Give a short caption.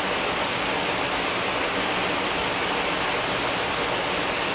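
Ōko Falls, a tall waterfall on Yakushima, falling into its rock plunge pool: a steady, unbroken rush of water, full from deep rumble to high hiss.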